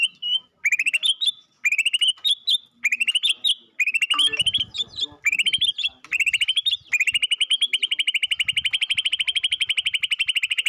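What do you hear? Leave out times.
Caged Borneo murai batu (white-rumped shama) singing loudly. It gives a string of short upward-sweeping whistles.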